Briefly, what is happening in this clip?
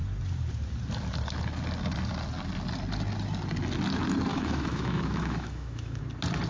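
Wheels of a rolling suitcase rumbling and rattling over a cracked concrete driveway as it is pulled along, getting louder as it comes closer.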